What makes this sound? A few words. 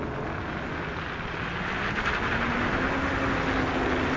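truck engine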